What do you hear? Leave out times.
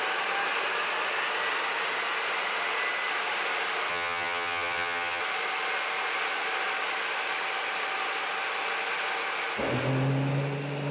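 Fairchild J44 turbojet starting.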